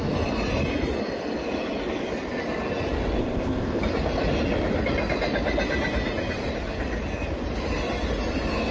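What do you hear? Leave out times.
Freight train of autorack cars rolling past: a steady rumble of steel wheels on rail, with faint high-pitched squealing from the wheels.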